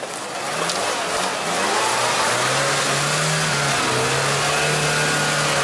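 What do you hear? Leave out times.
UAZ-469 off-road vehicle's engine revving hard under load as it climbs out of a muddy ditch.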